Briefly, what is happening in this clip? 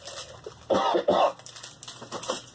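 A person coughing.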